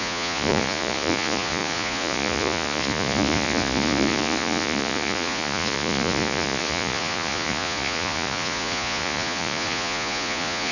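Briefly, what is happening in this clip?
Heavy rain falling steadily, with thunder rumbling.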